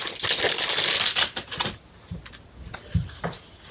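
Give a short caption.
Thin plastic crinkling as card packaging is handled.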